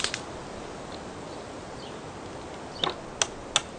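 A few sharp cracks of dead wood being handled in dry leaf litter: one about a quarter second in, then three close together near the end, over a steady background hiss.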